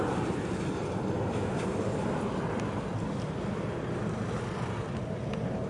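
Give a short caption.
Jet aircraft flying low overhead.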